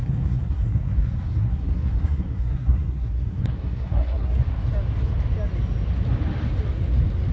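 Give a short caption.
Outdoor background noise: a steady, heavy low rumble with faint voices in the background.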